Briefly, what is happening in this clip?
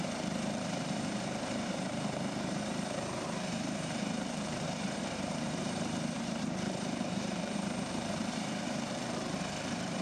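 Airbus H145 twin-turbine helicopter running on the ground with its main rotor turning: a steady, unchanging rush of rotor and engines with a high turbine whine on top.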